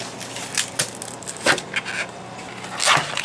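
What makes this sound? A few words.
plastic lid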